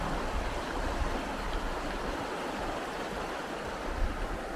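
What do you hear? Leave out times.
A shallow rocky river rushing over small rapids.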